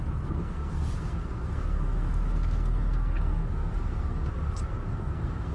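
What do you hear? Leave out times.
Low rumble of a vehicle's engine and tyres, heard from inside the cab as it rolls slowly across a ferry's car deck.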